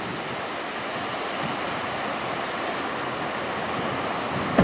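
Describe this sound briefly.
Steady rushing water and rain that changes abruptly several times.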